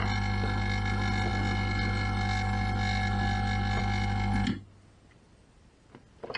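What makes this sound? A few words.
hot air station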